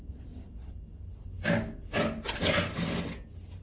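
Quilted fabric and zipper tape being handled and slid into place on a sewing machine bed: two sharp clicks about half a second apart near the middle, then a short rubbing of cloth.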